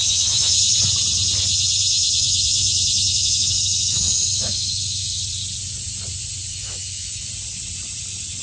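Steady high-pitched chorus of insects trilling in a summer swamp, easing a little about five and a half seconds in.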